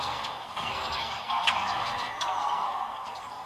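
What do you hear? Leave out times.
Dense chorus of many sandhill cranes calling at once, its loudness rising and falling.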